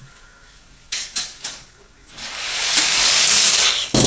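A toy racer running down a plastic track: a few light clicks, then a rolling rush that grows louder for about a second and a half, ending in a loud knock about three and a half seconds in.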